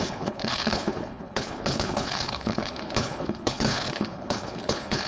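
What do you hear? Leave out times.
A fireworks display of aerial shells bursting one after another.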